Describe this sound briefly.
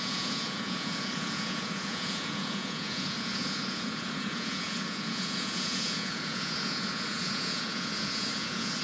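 Air ambulance helicopter running on the ground, its turbine giving a steady whine over a constant wash of engine and rotor noise.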